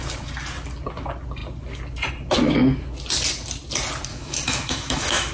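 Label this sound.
mouth sounds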